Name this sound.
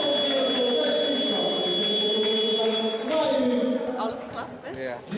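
buzzer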